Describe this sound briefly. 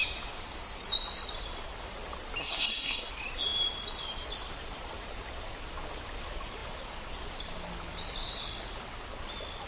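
Small birds chirping in short, high calls scattered throughout, over a steady outdoor background hiss.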